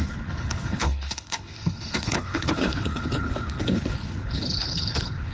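Metal hand tools clicking and knocking against a glue-pull dent-repair tab on a car body panel, with one heavier thump about a second in.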